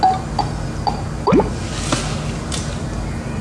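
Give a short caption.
Biting into and chewing a slice of crisp toast.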